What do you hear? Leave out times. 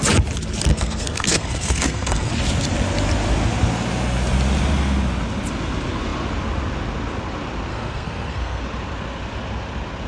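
Roadside traffic noise.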